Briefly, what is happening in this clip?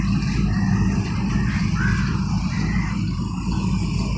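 Crow cawing.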